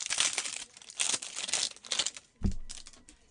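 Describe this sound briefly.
Wrapper of a football trading-card pack crinkling and tearing as it is opened by hand.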